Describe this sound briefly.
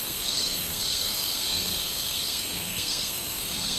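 Robust cicadas (minmin-zemi) singing in chorus from the trees: a dense, high-pitched pulsing drone that carries on without a break.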